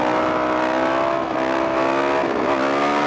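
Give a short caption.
Suzuki DR-Z400SM supermoto's single-cylinder four-stroke engine pulling under throttle through a wheelie.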